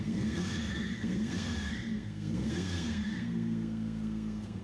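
Chevrolet Corsa pickup engine revved twice, with a high squeal rising and falling with the revs, then settling to idle. The mechanic puts the squeal down to a slipping accessory drive belt, most often the alternator belt, worn or not tensioned enough.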